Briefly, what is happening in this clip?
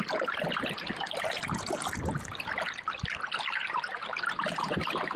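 Close water trickling and dribbling in many small splashes, varying but never stopping.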